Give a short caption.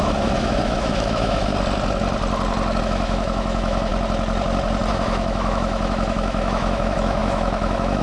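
A motorcycle engine running steadily while riding.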